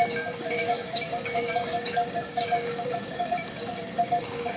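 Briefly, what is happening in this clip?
Many livestock bells on a passing flock of sheep and goats, clanking and ringing irregularly as the animals walk.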